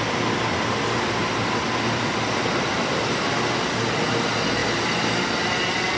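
Electric train running at a station platform: a steady rumble with a hum and faint whining tones, one rising slightly near the end.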